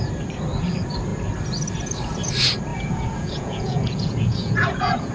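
Small birds chirping and twittering, many short scattered calls, over a steady low rumble.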